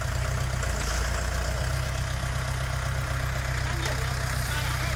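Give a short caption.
Engine of a self-propelled high-clearance boom sprayer running steadily as the machine drives along, its note shifting several times.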